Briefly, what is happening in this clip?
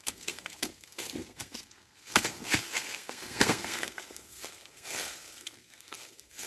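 Dry fallen banana leaves crackling and rustling as they are handled and trodden on, with many irregular sharp crunches.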